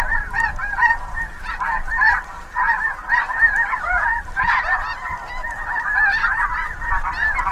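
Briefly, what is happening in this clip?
A large flock of snow geese calling: many high honks overlapping into a constant chatter.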